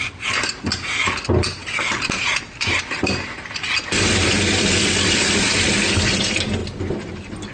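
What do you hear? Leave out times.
Kitchen tap water running into a stainless-steel sink and over vegetables being washed in a bowl, turned on and off several times. During the pauses there are a few sharp knocks.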